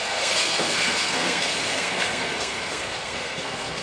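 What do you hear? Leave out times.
Passenger coaches of a suburban train rolling past close by, their wheels clattering over the rail joints.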